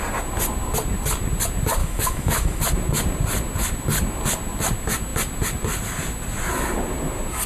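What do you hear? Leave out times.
Fingers rubbing dried masking fluid off the paper, quick repeated scratchy strokes as the rubbery film is worn away.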